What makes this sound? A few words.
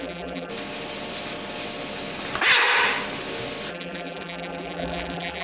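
macaw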